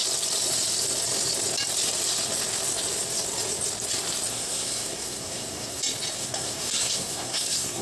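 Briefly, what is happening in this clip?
Banana slices frying in hot oil in an aluminium wok, a steady sizzle. Steel tongs click against the pan now and then as the slices are turned and lifted out.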